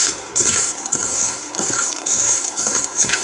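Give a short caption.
Metal spoon stirring and scraping dry whole coriander seeds, black peppercorns and crystal salt around a stainless-steel vessel: the seeds rattle and the spoon clinks and scrapes against the pan in a run of small, irregular clicks as the spices are dry-roasted.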